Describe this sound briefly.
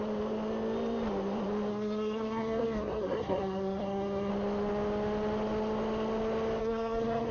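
Formula Palmer Audi single-seater's turbocharged four-cylinder engine at racing speed, heard loud from the onboard camera.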